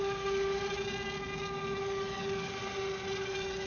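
Twin counter-rotating electric motors and propellers of an RC F-35 STOVL model, running at full throttle with the motors vectored down to hover, making a steady whine with even overtones.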